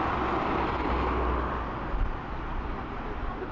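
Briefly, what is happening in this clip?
Road traffic: cars driving past with engine and tyre noise.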